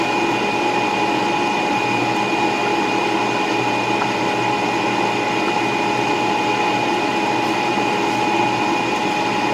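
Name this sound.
fan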